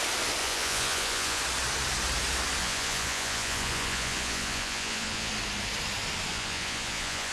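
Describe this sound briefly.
Steady rush of falling water from an outdoor fountain, an even hiss with no breaks.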